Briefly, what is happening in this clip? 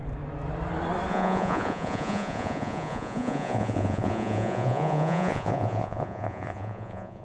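Škoda Fabia rally car's engine driven hard, its note climbing and dropping back again and again as it accelerates and slows through the stage.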